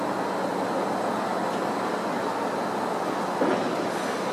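Osaka Monorail 1000-series straddle-beam monorail train running into the station on its rubber tyres: a steady rolling rumble, with a knock about three and a half seconds in and another near the end.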